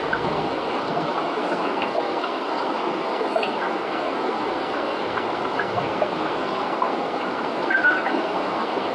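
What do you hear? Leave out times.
Shallow river running over a rocky bed: a steady rush of flowing water.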